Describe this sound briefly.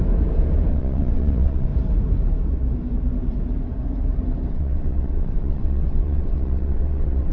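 Car cabin noise while driving: a steady low engine and road rumble.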